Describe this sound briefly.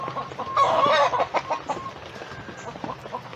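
Chickens calling.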